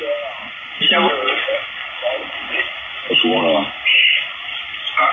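CB radio reception through a DSP SDR receiver's speaker on the 11-metre band in upper sideband: steady static with faint, broken fragments of distant operators' voices as the receiver is tuned from one channel to the next. The audio is narrow, with no top end above a thin band.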